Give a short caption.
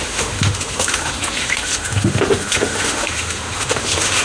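Hands washing mud crabs and vegetables in bowls of water: water sloshing and trickling, with scattered knocks of shells and bowls.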